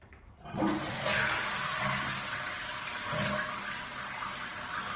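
Toilet flushing: water rushes in suddenly about a second in and keeps running steadily.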